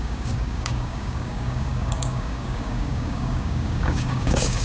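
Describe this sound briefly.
A steady low hum with a few faint clicks.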